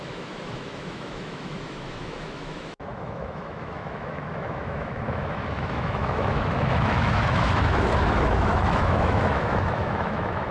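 A steady outdoor rush for a few seconds, cut off abruptly, then a Toyota FJ Cruiser with its 4.0-litre V6 driving past on a gravel road: engine and tyres on the gravel growing louder as it comes closer, loudest a little past halfway, then fading as it drives away.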